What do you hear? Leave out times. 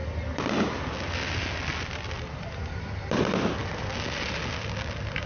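Fireworks display.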